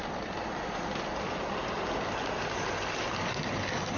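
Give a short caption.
Bachmann S&D 7F 2-8-0 model locomotive running on a model railway, hauling a rake of coaches: a steady motor hum and the rumble of wheels on the track, with small clicks over the rail joints.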